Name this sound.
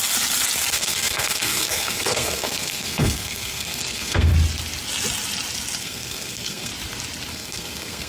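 frying food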